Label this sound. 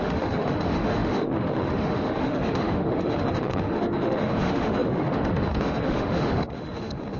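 wind noise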